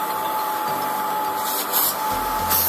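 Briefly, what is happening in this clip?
Eureka Forbes Trendy Steel vacuum cleaner's universal motor running steadily with a high whine, drawing air through the hose nozzle with good suction after its worn hose seal was replaced.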